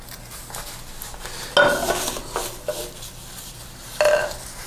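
Small installation hardware handled against a tiled shower wall: three short, sharp clinks about two and a half seconds apart, each ringing briefly, with faint handling noise between.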